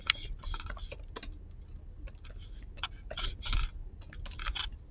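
Typing on a computer keyboard: irregular runs of key clicks with brief pauses between them as words are keyed in.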